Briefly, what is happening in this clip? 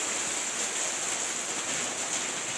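Hailstorm with heavy rain pelting the street: a steady, loud hiss broken by scattered sharp clicks of hailstones striking.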